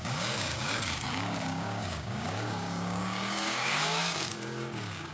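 Mega truck's engine revving hard in quick blips, about two a second, its pitch swinging up and down. Near the middle it is held at high revs for about a second and a half, then the blips resume.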